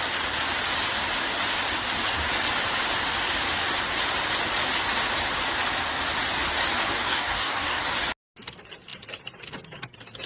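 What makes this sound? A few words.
rain and hail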